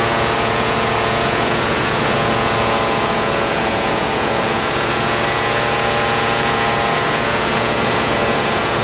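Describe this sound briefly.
Tandem paramotor's engine and caged propeller running steadily in flight, heard from the harness seat right in front of it. The note holds even.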